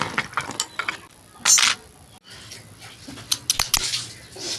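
Stationery (scissors, a pen, a pencil and a glue stick) clattering onto a sheet of corrugated cardboard: scattered sharp clicks and taps, a short scrape a little under two seconds in, and a quick cluster of sharp clicks near the end as the scissors are picked up over the cardboard.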